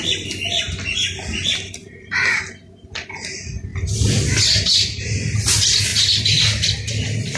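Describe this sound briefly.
A rose-ringed parakeet and a dove squabbling, with many short squawks and chirps in quick succession.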